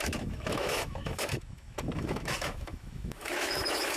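Plastic clicks and knocks of a toy car-carrier truck case being handled, then from about three and a half seconds a steady engine-like running noise with a faint high whine.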